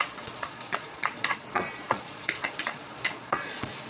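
Wooden spoon stirring chopped garlic, ginger and onion as they sizzle in hot oil in a stainless steel pan, with irregular clicks and scrapes of the spoon against the pan.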